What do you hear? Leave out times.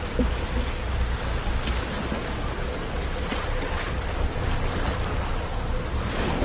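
Small sea waves washing and lapping against granite boulders at the water's edge, with wind rumbling on the microphone.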